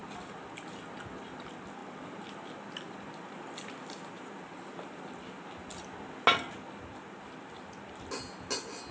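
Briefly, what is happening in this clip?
Eating rice by hand from a plate: scattered short clinks and taps from fingers, bangles and the plate as the rice is mixed.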